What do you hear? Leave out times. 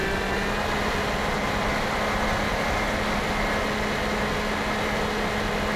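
Electric motor and propeller of a Dynam Hawk Sky RC plane picked up in flight: a steady drone under a rush of wind noise.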